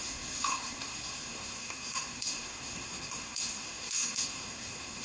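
Antique pocket chronograph being handled: about a dozen short, sharp metallic clicks at irregular intervals, several in pairs a quarter second apart, the loudest a little past four seconds in.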